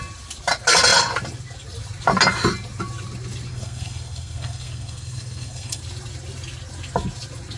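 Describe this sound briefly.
Water poured into a bowl of crushed instant noodles, among scattered small clicks and knocks of handling.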